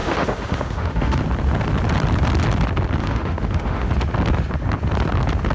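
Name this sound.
wind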